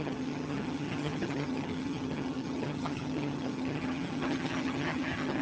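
A steady low machine hum runs throughout, with the faint rustle of a paper label sheet being handled.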